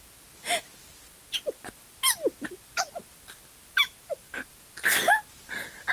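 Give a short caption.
A woman stifling a run of sneezes: a rapid string of short, squeaky, held-in sneezes and catching breaths.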